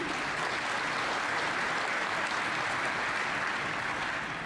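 Audience applauding: a steady round of clapping that eases off slightly near the end.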